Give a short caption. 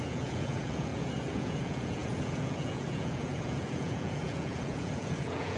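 Engines of heavy machinery working coal in a ship's hold, running steadily.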